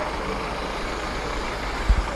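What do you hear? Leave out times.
Street traffic.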